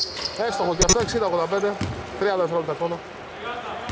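A basketball striking hard once, about a second in, as a shot comes down at the basket on an indoor hardwood court, under a man's running commentary.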